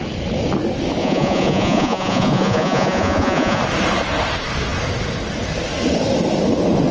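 Ocean surf breaking on the shore and washing up the beach, swelling louder twice as waves come in.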